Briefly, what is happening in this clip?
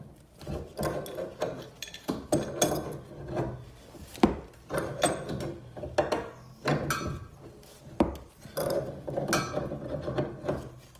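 Pipe wrench working the brass valve fitting of a steam convector radiator: irregular metal clinks, scraping and rubbing as the wrench is set and pulled.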